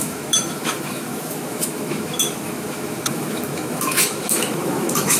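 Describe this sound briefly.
Ceramic tableware clinking lightly during a meal.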